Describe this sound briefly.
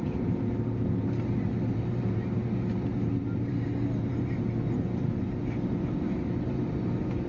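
Airbus A321's IAE V2500 engines running at low ground thrust, heard from inside the cabin over the wing: a steady drone with a constant hum.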